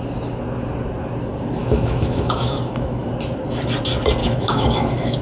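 Table knife and fork clicking and scraping against a ceramic plate while slicing a cooked duck breast, a scattering of faint, sharp clicks.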